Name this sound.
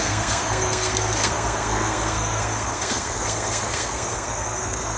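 insects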